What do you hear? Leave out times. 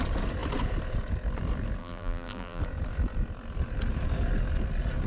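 Rockrider XC 900 mountain bike ridden over a bumpy forest trail: a steady rumble of tyres and wind on the action-camera microphone, with scattered clicks and knocks from the bike.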